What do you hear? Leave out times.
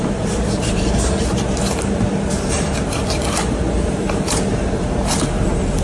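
Knife slicing and scraping as the hide is cut away from a cow's head, a few short scrapes at irregular intervals over a steady low hum.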